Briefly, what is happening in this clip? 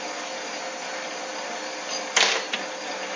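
PM-1022V bench lathe running steadily with a hum, its tool taking a cut on an aluminum wheel spacer.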